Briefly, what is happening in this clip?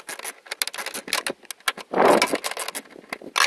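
Scattered clicks and clinks of hand tools on engine-bay parts: a socket ratchet on bolts and a screwdriver working a hose clamp on the plastic air intake. A few louder bursts of rustling and clatter break in.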